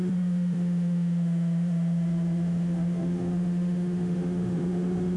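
Motorcycle engine running at a steady speed, one held note that sags slightly midway and rises a little again near the end.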